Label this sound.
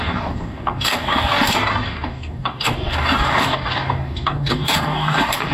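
small engine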